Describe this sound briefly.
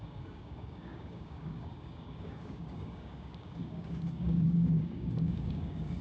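Enshu Railway electric multiple-unit train running along the line, heard from inside the car.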